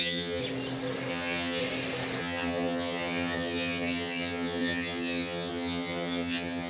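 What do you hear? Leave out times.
Birds chirping and twittering in the background over a faint, steady low hum.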